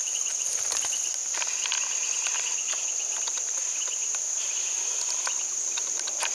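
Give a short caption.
Insects trilling in a steady, high-pitched, continuous drone.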